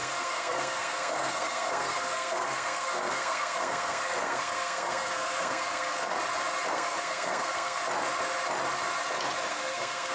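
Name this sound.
milling machine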